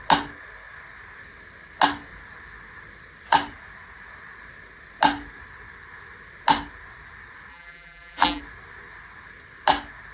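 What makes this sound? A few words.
metronome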